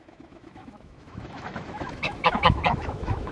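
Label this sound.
duck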